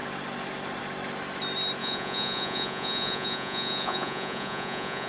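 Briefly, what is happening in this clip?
Tractor engine running steadily at idle while its Kobashi puddling harrow folds up.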